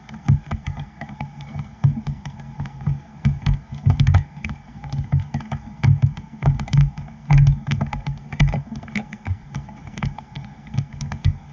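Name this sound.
raindrops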